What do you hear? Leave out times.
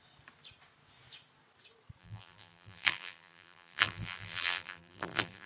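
Bench drill press running steadily while a small bit drills holes in thin bamboo strips.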